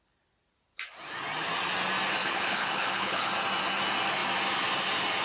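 An electric heat gun clicks on about half a second in, and its fan spins up to a steady blowing hiss with a low hum as it blows hot air.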